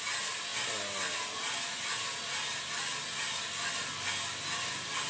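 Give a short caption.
Small drum coffee roaster running: a steady mechanical churning of beans tumbling in the turning drum, over an even hiss. It is early in the roast, with the beans still green.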